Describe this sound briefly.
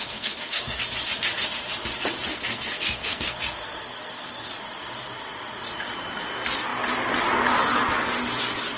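A paintbrush scrubbing paint onto paper in quick, repeated back-and-forth strokes while the hair of a portrait is painted.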